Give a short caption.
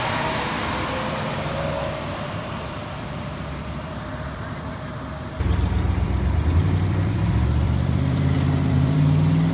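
Diesel fire trucks driving past one after another.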